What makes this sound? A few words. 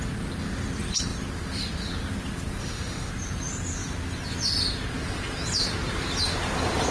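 bird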